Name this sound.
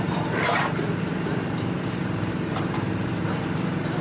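metal parts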